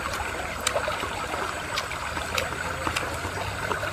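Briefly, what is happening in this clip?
Shallow stream trickling over stones.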